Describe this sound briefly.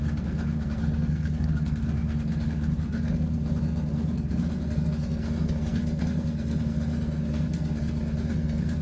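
Motorcycle engine running.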